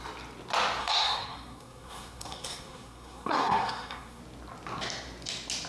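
Close-miked mouth sounds of eating: a few sharp wet smacks while chewing tamarind candy from a drink straw, then sips of a frozen mangonada through the straw.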